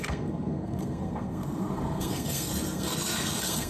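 Hands handling a plastic takeout food container on a table: a sharp click about a third of a second in, then rustling and crinkling from about two seconds on, over a steady low room hum.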